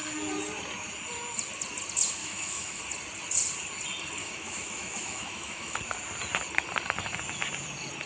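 Distant diesel locomotive of an approaching passenger train running with a steady low rumble. A quick run of sharp clicks comes about six to seven and a half seconds in.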